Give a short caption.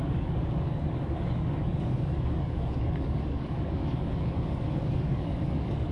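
Steady engine and tyre rumble inside a moving car's cabin.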